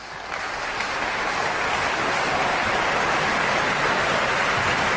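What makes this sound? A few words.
applause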